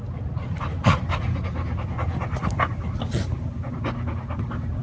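Basset hound panting, a quick run of breaths through the middle, with one sharp knock about half a second in.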